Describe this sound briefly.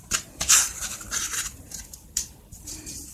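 Aluminium foil crinkling and rustling as small spice-coated fish are handled and laid on a foil-lined baking tray. It comes in short scattered bursts.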